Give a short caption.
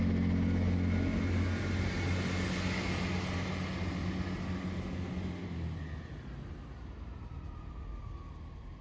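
East Midlands Railway diesel multiple unit departing.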